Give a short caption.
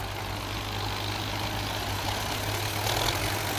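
Belarus tractor's four-cylinder diesel engine running steadily with a constant low hum as it pulls a disc plough through the soil.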